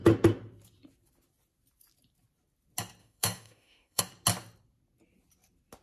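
Sharp knocks of a stainless steel mixer-grinder jar being tapped to shake ground garam masala out into a bowl: a quick run of four at the start, then two pairs of knocks about two and a half and four seconds in, with faint light ticks near the end.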